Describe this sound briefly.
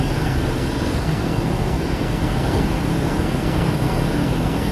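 Ashok Leyland sleeper bus's diesel engine running steadily with road noise, heard from the driver's cabin at highway speed.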